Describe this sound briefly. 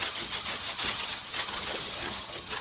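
Thin plastic grocery bag crinkling and rustling as it is handled and pulled at, in a dense run of small crackles.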